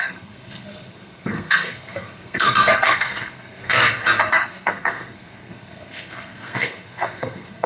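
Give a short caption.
Steel cable trunking being picked up, turned over and set down on a wooden workbench.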